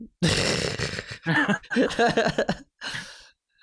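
Men laughing in a run of short bursts, ending in a breathy, sigh-like exhale a little after three seconds in.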